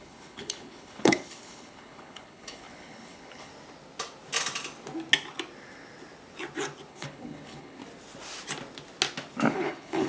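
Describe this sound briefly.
Scattered metallic clicks and clinks as metal parts and tools are handled on a Pfaff 1245 industrial sewing machine, such as a slide plate being set onto the machine bed. The clicks come at uneven intervals.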